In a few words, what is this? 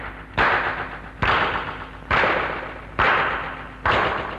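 impacts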